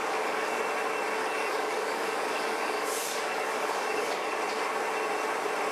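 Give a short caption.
Cadillac 20 by 100 inch engine lathe running and turning a metal part: a steady machine hum with a thin whine, with a few brief higher hissing passes of the tool cutting.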